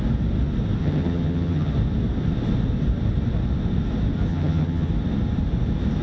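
Steady low rumble and rushing of cabin noise inside an Airbus A319 in flight, from its jet engines and the air streaming past the fuselage.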